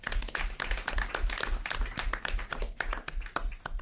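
Audience applauding: a dense run of hand claps that stops about four seconds in.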